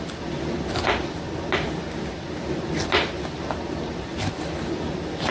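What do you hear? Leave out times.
A kitchen knife slicing hot peppers on a plastic cutting board.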